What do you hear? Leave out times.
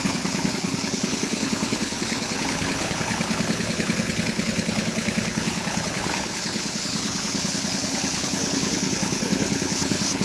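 Westinghouse Air Brake compressor with a LeRoi Dresser Series 800 three-cylinder, two-stage pump, driven by a 10 hp single-phase electric motor, running steadily with a fast, even pulsing beat. It has just started on a test run with no controls connected and is pumping up its tank.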